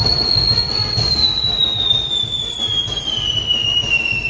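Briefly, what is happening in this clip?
Toritos' fireworks spraying and crackling.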